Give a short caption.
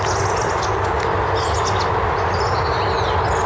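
Many small songbirds chirping and singing in short, overlapping calls throughout, over a steady background rush and low hum.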